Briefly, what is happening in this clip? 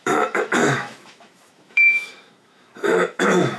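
Close handling noise of a camera or microphone being handled: irregular rustles, knocks and scrapes in several loud bursts.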